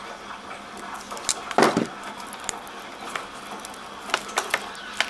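Diagonal cutters (dykes) biting into the rubber jacket of a copper-core coaxial cable, with one sharp click about two seconds in and a few lighter clicks later as the cable is handled.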